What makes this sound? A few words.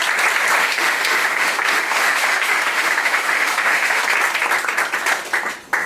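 audience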